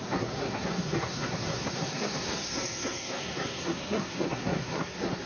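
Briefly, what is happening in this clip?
Steam locomotive working a passenger train past: sharp, regular exhaust beats with hissing steam and the rumble of the carriages rolling by. The beats come closer together.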